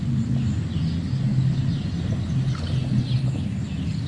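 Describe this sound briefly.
Rural outdoor ambience: many small birds chirping, with a thin high insect-like drone, over a steady low rumble.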